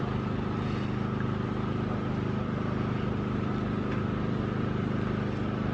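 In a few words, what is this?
diesel engine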